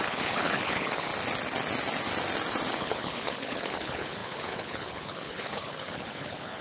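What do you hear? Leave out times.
Rain falling on a tent's flysheet, heard from inside the tent.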